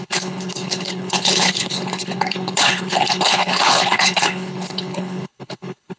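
A trading-card pack wrapper crinkling as it is torn open by hand, then cards rustling as they are fanned through; loudest in the middle and thinning out near the end.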